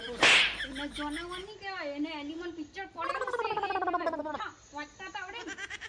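Spoken dialogue in a voice that slides up and down in pitch, with a short, sharp burst of noise about half a second in.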